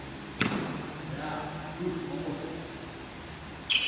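Two badminton racket strikes on a shuttlecock, each a sharp crack with a bright ringing of the strings: one about half a second in and a louder one near the end, some three seconds apart.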